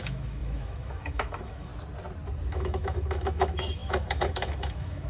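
Sharp little clicks and taps of a screwdriver working the screws in the plastic bottom plate of a Janome sewing machine. A few come early, then a quick cluster from about three to five seconds in, over a low steady hum.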